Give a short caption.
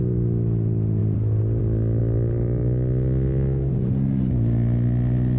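Motorcycle engine under the rider, its pitch swinging up and down through the gears, with repeated sharp throttle blips: rev-matched downshifts while engine braking.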